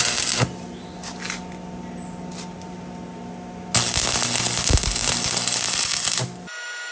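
Stick-welding arc with a 6013 rod crackling and sputtering as a steel caster plate is tack welded to the base: one tack ends about half a second in, a second runs from about four to six and a half seconds in. A steady low electrical hum sounds between the tacks.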